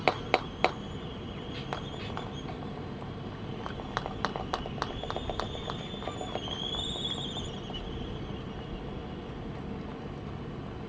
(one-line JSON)
{"title": "United States Minor Outlying Islands - Laysan albatross dancing ...", "date": "1997-12-25 11:00:00", "description": "Sand Island ... Midway Atoll ... laysan albatross dancing ... Sony ECM 959 one point stereo mic to Sony Minidisk ... background noise ...", "latitude": "28.22", "longitude": "-177.38", "altitude": "9", "timezone": "Pacific/Midway"}